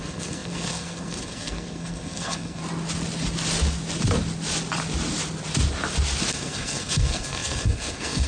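Central Asian Shepherd puppies moving about on hay bedding: faint rustling and scattered light knocks, the loudest near the end. A faint steady hum runs underneath and stops about two-thirds of the way through.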